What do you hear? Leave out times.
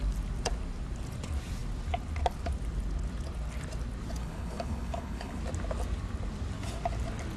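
Wet canned cat food being scooped out of a tin can with a wooden spoon and dropped onto foam trays: soft squelches, scrapes and scattered small clicks over a low rumble.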